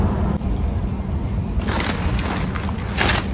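Paper food packaging crinkling in two short bursts, about two and a half and nearly three seconds in, over a low steady rumble.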